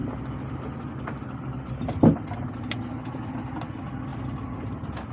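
Boat's outboard motor idling steadily, with a single sharp knock about two seconds in.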